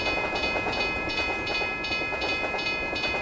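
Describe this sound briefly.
Railroad crossing bell ringing rapidly and steadily while trains pass, over the rumble and clickety-clack of train wheels on the rails.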